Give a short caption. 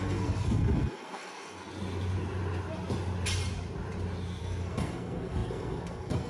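A low, steady engine-like hum with a few held low tones.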